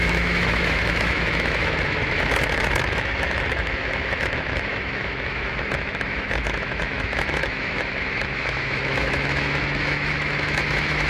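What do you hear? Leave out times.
Onboard sound of an open-wheel single-seater race car lapping a circuit. The engine note rises and falls with the revs under loud, steady wind noise on the car-mounted microphone.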